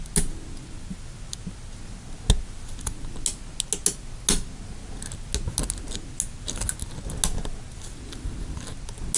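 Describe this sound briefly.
Steel hook pick working the pin stack of a K1 Locks Unkle Billy brass cylinder lock under tension during single-pin picking: irregular sharp ticks and clicks as pins are lifted.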